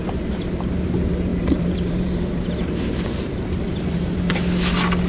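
A steady low hum starts about half a second in and holds, over a low rumble, with a few faint clicks and a brief rustle near the end.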